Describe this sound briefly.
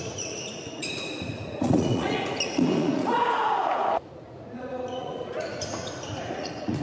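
Doubles badminton play in a large echoing hall: sharp racket hits on the shuttlecock and footwork on the wooden court, scattered throughout, with players' shouts and voices.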